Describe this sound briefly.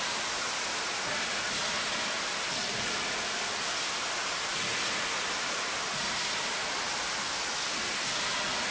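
Loud, steady static-like hiss of forging-shop machinery noise, with no separate hammer blows standing out.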